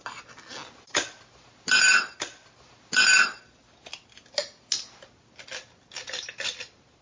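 Kitchen dishes and metal utensils clinking and knocking: a sharp click about a second in, then two louder ringing clinks about a second apart, followed by lighter scattered taps.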